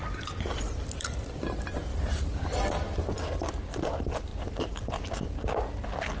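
Mouth sounds of a person eating stir-fried chowmein noodles: slurping strands in and chewing, with many short wet smacks and clicks.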